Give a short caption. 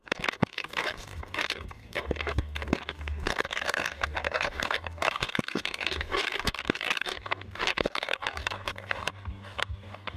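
Dog-worn GoPro camera knocking and rattling as the dog runs through leaf litter: a fast, irregular clatter of knocks and rustles, with a low rumble joining in the later part.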